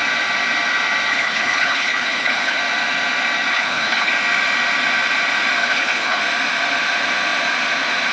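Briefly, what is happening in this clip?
Electric heat gun running steadily, its fan giving a steady multi-tone whine over a rush of hot air, shrinking heat-shrink tubing over a soldered wire splice.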